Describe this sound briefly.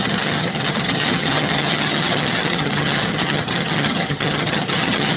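Vedikettu fireworks barrage: explosions and crackling so rapid that they merge into a continuous loud roar.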